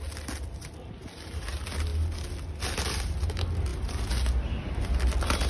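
Clear plastic stretch wrap crinkling and crackling as it is peeled and pulled off a new air fryer, louder from about halfway through.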